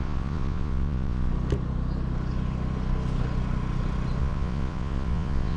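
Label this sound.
motorcycle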